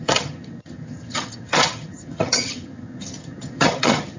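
Metal outboard lower-unit gears and parts clinking and knocking together as they are handled, a series of sharp, irregular clinks.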